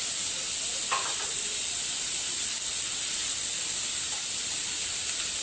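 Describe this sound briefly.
Chopped onion, green chilli and curry leaves sizzling in hot oil in a kadai.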